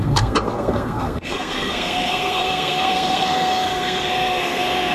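A couple of small clicks as the thickness planer's plastic side cover is worked off, then a faint, steady mechanical hum with one steady high tone from about one and a half seconds in.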